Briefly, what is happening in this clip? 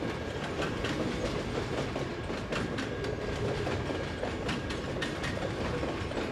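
Double-stack intermodal freight train rolling steadily past on well cars: a continuous rumble of steel wheels on rail, with a run of clicks as the wheels pass over the rail joints.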